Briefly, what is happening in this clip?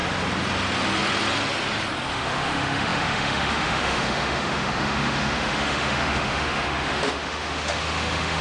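Road traffic heard from inside a vehicle: heavy army trucks' engines running close by over steady road noise.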